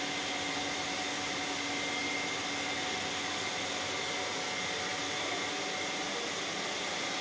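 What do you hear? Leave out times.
Commercial stainless dishwashing machine running.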